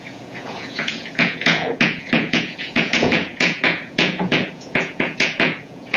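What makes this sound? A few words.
chalk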